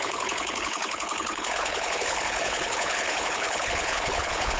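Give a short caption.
A small motor running steadily, driving the mini water pump, while its water pours and splashes onto the toy tractors.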